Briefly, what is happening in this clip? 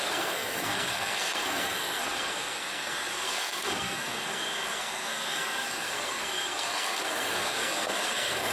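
Steady, even rushing noise of a cordless stick vacuum cleaner running, with a couple of faint knocks.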